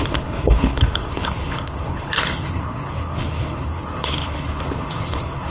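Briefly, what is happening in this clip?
A Yorkie puppy chewing and crunching a snack close to the microphone.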